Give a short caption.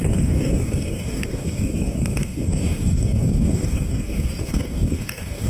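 Wind buffeting a helmet-mounted camera microphone while a mountain bike rolls fast down a rough dirt trail, with scattered sharp clicks and rattles from the bike over the ground.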